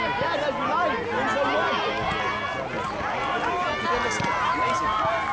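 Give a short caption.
Many voices calling and shouting over one another, players and spectators at a youth soccer game, with no single clear words. A few of the calls are drawn out and held.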